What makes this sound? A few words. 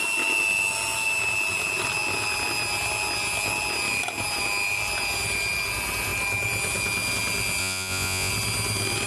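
hand mixer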